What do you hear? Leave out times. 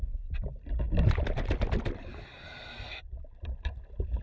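Underwater sound of a diver scraping marine growth off a boat's propeller and running gear with a hand scraper, rough scratching and clicking.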